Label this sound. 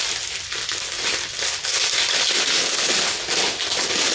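plastic bag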